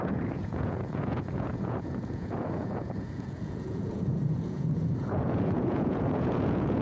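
Wind buffeting the phone's microphone: a steady low rumble that eases a little in the middle and grows louder again about five seconds in.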